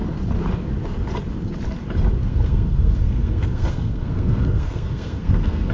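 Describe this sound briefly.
Dirt bike riding down a rough trail, its engine running under wind buffeting on the microphone. Scattered knocks and rattles from the bike going over rocks are heard throughout.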